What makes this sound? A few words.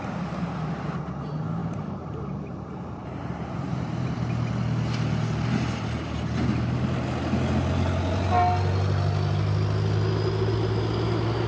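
freight train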